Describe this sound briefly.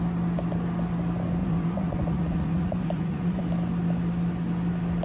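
Steady low hum over an even background hiss, with a few faint, short ticks scattered through it.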